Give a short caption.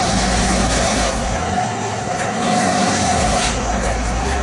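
Canister vacuum cleaner running steadily with its nozzle held against hair: a constant motor whine under a suction hiss that swells and fades several times as the nozzle moves.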